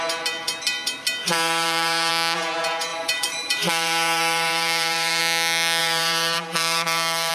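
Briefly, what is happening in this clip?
A diesel locomotive's air horn sounds a chord in a series of blasts.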